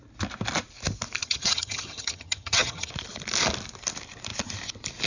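The foil wrapper of a Topps Star Wars trading card pack is torn open and crinkled by hand. It makes a quick run of crackling rips, loudest near the middle.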